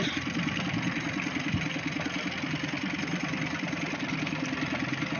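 An engine running steadily at low speed, with an even, rapid chugging pulse. There is one short low thump about one and a half seconds in.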